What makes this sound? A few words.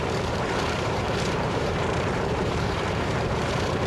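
aircraft engine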